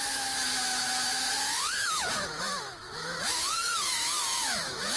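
FPV freestyle quadcopter's brushless motors whining, held steady for about two seconds, then rising and falling sharply in pitch as the throttle is worked through quick manoeuvres, with a brief drop about two and a half seconds in.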